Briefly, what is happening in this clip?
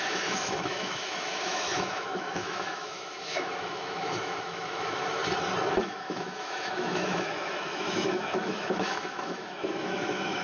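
Shop vacuum running with a steady whine and hiss as its ribbed hose sucks leaf litter and debris out of a car's cowl plenum chamber.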